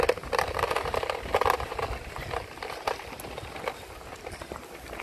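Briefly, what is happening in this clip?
A child's plastic kick scooter rattling and clicking as its small wheels roll over rough asphalt, with gusts of wind rumbling on the microphone.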